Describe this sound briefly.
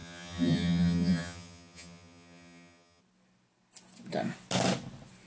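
Scissors in use on a sticker sheet.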